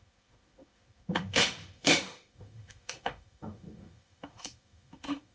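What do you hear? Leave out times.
Hammer striking the handle of a mortise chisel driven into wood, chopping through the waste of a mortise.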